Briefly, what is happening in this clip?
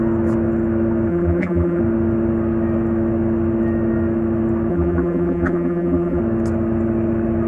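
Window air conditioner running with a steady two-tone hum over a low drone, with a few faint clicks.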